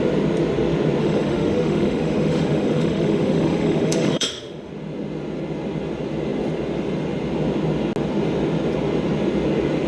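Steel tongs and pliers clinking against a hot mild-steel snowflake blank clamped in a bench vise while its arms are straightened: a few sharp metallic clinks, the loudest pair about four seconds in. A steady rushing noise runs underneath, dipping sharply just after the loudest clinks and building back up.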